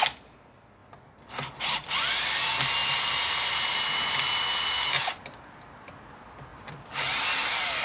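Cordless drill driver backing out the end-plate screws of an air suspension compressor's exhaust valve housing. The motor whines in separate runs: it stops just after the start, gives two brief blips about one and a half seconds in, spins up for a run of about three seconds, then makes a short run near the end that winds down in pitch.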